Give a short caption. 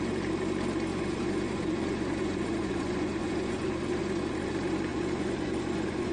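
An engine running steadily.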